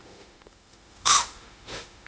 chip bite 2
biting a chip
bite, chew, chips, crunch, crunching, eat, eating, food, OWI